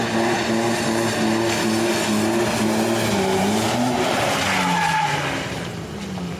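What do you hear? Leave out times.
SUV engine revving hard, its pitch rising and falling, while the tyres spin and slide through water on a wet surface.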